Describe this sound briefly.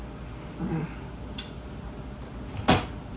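Onion being slid along a mandoline slicer.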